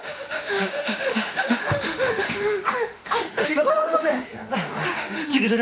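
Voices only: speech mixed with chuckling.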